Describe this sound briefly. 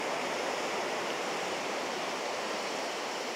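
Small sea waves washing in and swirling around rocks at the shoreline.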